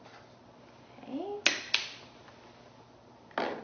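Kitchenware being handled while vanilla is measured into a bowl: two sharp clicks of a metal measuring spoon and a small glass bottle, about a quarter second apart, right after a brief rising "mm" from a woman. Near the end a softer knock as the small bottle is set down on the wooden table.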